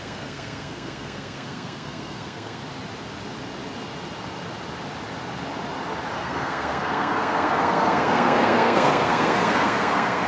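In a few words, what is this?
car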